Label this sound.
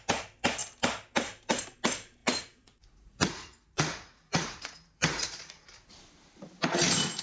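hammer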